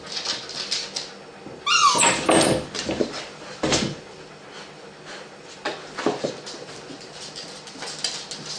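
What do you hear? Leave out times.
Dogs moving and playing on a hard floor.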